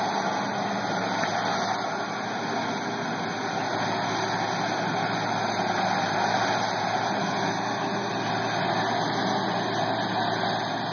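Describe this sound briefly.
Diesel engines of heavy forestry machines, a Cat grapple skidder and an excavator, running steadily as the skidder drives through deep mud.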